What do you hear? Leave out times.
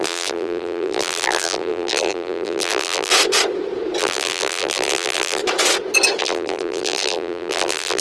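Stick arc welding on a steel window grill.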